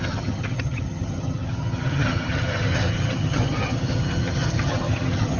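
Radio-controlled model dump truck driving over dirt: a steady low motor hum, with a few faint clicks.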